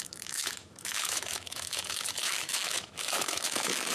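Foil wrapper of a Pokémon booster pack being torn open and crinkled by hand: quiet for about a second, then crackling in several bursts with a short break a little after three seconds.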